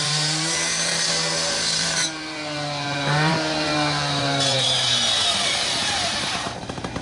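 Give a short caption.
Gas-powered cut-off rescue saw cutting into a burned truck's hood.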